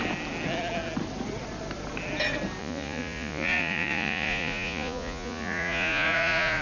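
Sheep bleating, about four separate quavering calls, the last and loudest about five and a half seconds in.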